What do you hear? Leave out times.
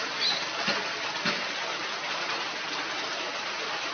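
Steady background hiss.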